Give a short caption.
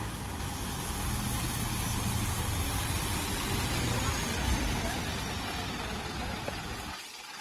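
Diesel bus engines running at the kerbside.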